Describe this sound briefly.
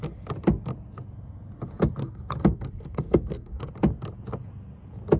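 Metal key clicking and rattling in a pickup truck's door lock cylinder as it is worked in, jiggled and turned. Many sharp clicks come in clusters, with a steady low hum underneath.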